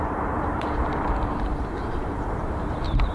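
A single sharp click of an eight iron striking a golf ball about half a second in, over steady outdoor background noise, with a dull low thump just after two and a half seconds in.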